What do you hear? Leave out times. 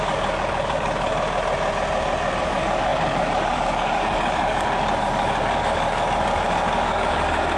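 Cummins N14 inline-six diesel engine of a Kenworth T600 semi truck idling steadily.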